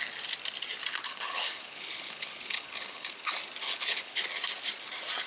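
Small scissors snipping printed card paper in faint, irregular little cuts, fussy cutting closely around a stamped image.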